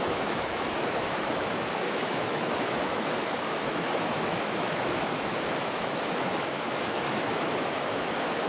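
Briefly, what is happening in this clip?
River rapids rushing steadily over rocks, a constant even rush of white water.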